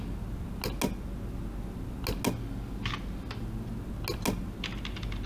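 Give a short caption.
Computer keyboard and mouse clicks.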